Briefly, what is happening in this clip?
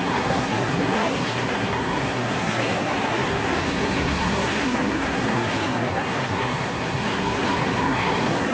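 Humsafar Express LHB coaches running through at speed, a steady rushing noise of wheels on rail.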